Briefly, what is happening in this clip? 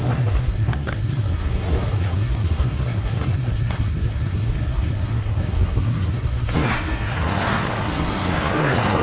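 Wind buffeting the microphone of a helmet camera under an open parachute canopy: a loud, steady low rumble.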